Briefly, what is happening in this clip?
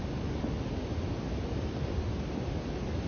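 Steady roar of Niagara Falls and the rushing river.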